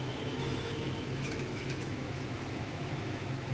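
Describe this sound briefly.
A steady low hum.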